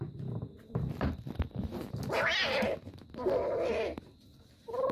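A kitten gives two long, loud cries and a short third one while guarding its prey from another kitten, a possessive warning over the catch. Scuffling knocks on the wooden floor come in the first couple of seconds.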